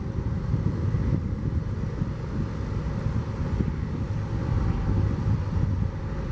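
Union Pacific diesel locomotives hauling a freight train as it approaches, their engines making a steady low drone.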